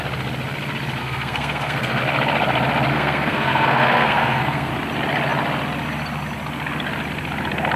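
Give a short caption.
The two Wright R-2600 radial engines of a B-25 Mitchell bomber droning as it makes a low flypast. The engine note drops in pitch as it passes.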